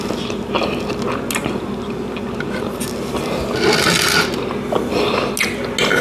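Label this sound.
cutlery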